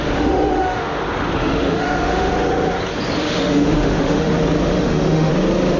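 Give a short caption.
Go-kart engine running hard under the driver's seat while racing, its note steady with brief dips a few times as the throttle comes off.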